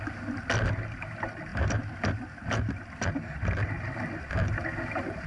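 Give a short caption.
Dragon boat crew paddling hard: paddle blades catching and pulling through the water in a quick, regular rhythm, with water rushing and splashing along the hull close to the microphone.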